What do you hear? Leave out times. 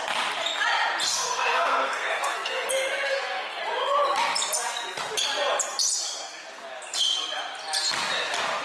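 A volleyball being struck by hands again and again during a rally, sharp hits that echo around a gymnasium, with players calling out between them.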